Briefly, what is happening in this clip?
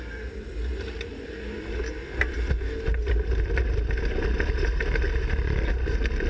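A 360 sprint car's V8 engine running, heard from an in-car camera.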